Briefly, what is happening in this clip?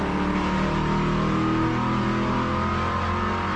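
V8 race engine running under load on an engine dynamometer, its revs climbing during a dyno pull toward about 5,800 RPM.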